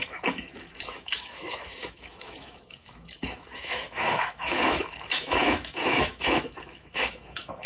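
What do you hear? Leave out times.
Wide alkaline wheat noodles being slurped up from a bowl of spicy broth.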